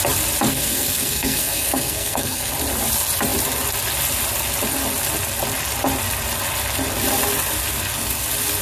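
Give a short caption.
Wet tomato, garlic, ginger and green-chilli paste sizzling in hot oil in a kadhai, stirred with a wooden spatula. The spatula knocks and scrapes against the pan now and then.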